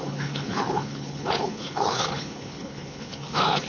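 Six-week-old Sarplaninac puppies play-fighting, giving several short growls and yips, the loudest near the end.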